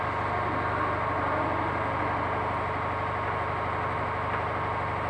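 Steady background hum with an even hiss, unchanging throughout.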